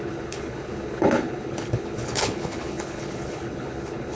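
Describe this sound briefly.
Hands opening a mailed package: irregular rustling, crinkling and clicking of the packaging being handled.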